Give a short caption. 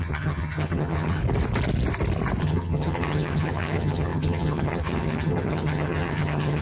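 Constant rattling, knocking and wind rush on a mountain bike's camera while it rides over a rough, stony dirt trail, jolts coming through as a dense stream of small knocks.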